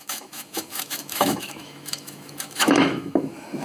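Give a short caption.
A rusted backsaw blade scraping and clicking as it is worked free of its wooden handle.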